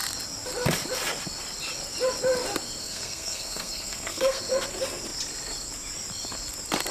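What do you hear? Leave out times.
Insects chirping steadily in a high, pulsing drone, with scattered knocks and taps.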